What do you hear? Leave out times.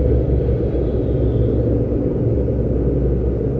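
A steady low rumble fills the whole stretch.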